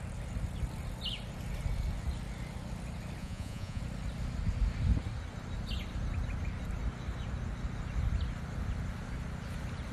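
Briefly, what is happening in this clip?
Outdoor ambience: a steady low rumble of wind on the microphone, with about four short, high bird chirps spread through it.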